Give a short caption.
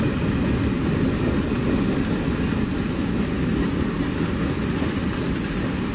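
Freight train's boxcars rolling past close by, a steady, loud rumble of wheels on rail.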